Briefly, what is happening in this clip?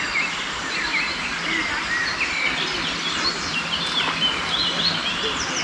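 Several small birds singing and chirping in quick short phrases over a steady outdoor background hiss, with a faint low steady hum underneath.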